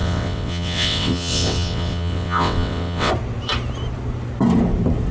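Five or so light knocks and clinks spread over a few seconds, the strongest near the end, over a faint steady low hum.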